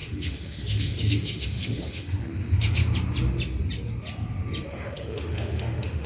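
Small birds chirping: many short, high chirps one after another, over a low rumble.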